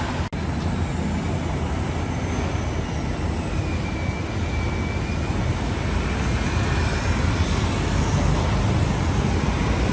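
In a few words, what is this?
road traffic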